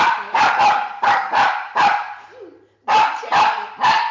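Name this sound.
dog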